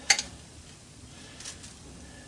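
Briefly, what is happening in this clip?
Clicks and scrapes of copper motor windings being pried and pulled out of an electric motor's steel stator core with a small pry bar.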